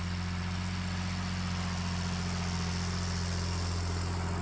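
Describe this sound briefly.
Tractor engine running steadily while ploughing, a low even drone.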